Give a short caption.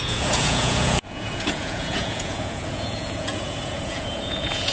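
Roadside traffic noise: a steady rumble of passing vehicles.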